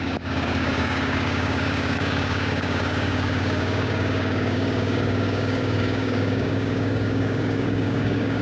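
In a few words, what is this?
motorcycle engine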